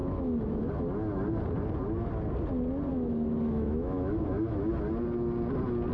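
Kawasaki 1100 two-stroke triple engine of a stand-up jet ski running hard, its pitch rising and falling again and again, over a steady rush of water spray.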